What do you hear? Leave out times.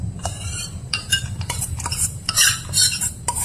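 Steel spoon scraping and clinking against a stainless steel bowl and pan as horse gram flour paste is scraped into boiling water and stirred.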